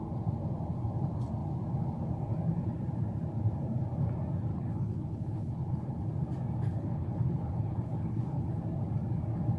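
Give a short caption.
Jet airliner cabin noise in the climb after take-off: a steady, loud rush of engines and airflow heard from inside the cabin, with a few faint clicks.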